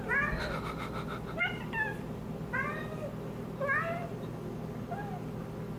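A cat chirping and chattering at a moth it is watching overhead: a string of about seven short, bending chirps, fading out toward the end, the prey-watching call of a cat that can't reach its target.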